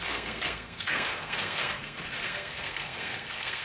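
A thin plastic bag being handled and crinkled: an irregular rustling with small crackles, loudest about a second in.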